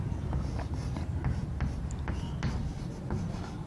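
Chalk writing on a blackboard: a series of short, light taps and scratches as characters are written.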